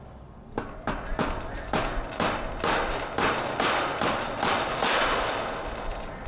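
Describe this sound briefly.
Hammer driving 1¼-inch fence staples into a wooden frame to fasten a steel cattle panel.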